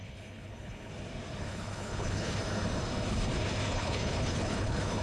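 Aircraft engine running close by on an airport ramp: a steady rumble that swells over the first couple of seconds and then holds.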